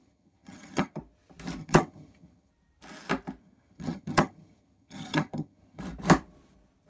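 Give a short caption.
ER Varney A956 Yankee-style pump-action ratchet screwdriver pumped in repeated strokes to back screws out of a softwood beam.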